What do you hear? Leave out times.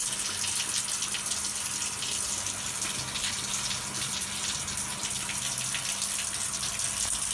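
Water pouring and splashing steadily into a concrete fish pond as it is being refilled after cleaning, with a steady low hum underneath.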